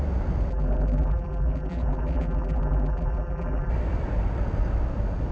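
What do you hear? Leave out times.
Wind buffeting the microphone of a paraglider in flight: a steady, heavy rumble of airflow noise.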